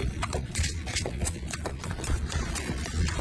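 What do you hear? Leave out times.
Golden snub-nosed monkey chewing crunchy green vegetable stalks: irregular crisp crunches and clicks.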